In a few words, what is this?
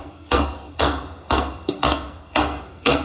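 steel container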